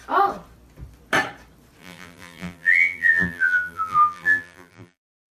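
A person whistling a short run of notes that step downward in pitch, after a single sharp knock about a second in. The sound cuts off abruptly shortly before the end.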